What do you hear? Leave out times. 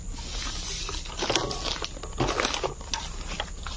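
Footsteps crunching and rustling through dry leaf litter and twigs, irregular crackles with each step.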